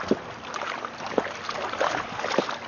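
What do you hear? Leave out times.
Small waves lapping and splashing against the rubberised side of an inflatable packraft, a steady wash broken by many small irregular splashes.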